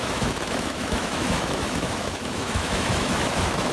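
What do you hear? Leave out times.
A fireworks barrage: many fireworks going off at once in a dense, continuous crackle.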